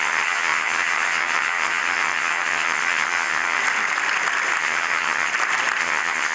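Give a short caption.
Audience applauding, dense and steady.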